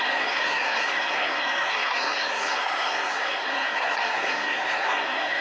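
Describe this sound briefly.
Train running on the San'in Main Line.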